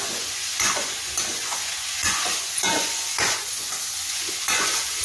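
A spatula stirring and scraping crumbled rice upma around a stainless steel pan, a sharp scrape about every half second to second, over a faint steady sizzle as the upma heats through on the flame.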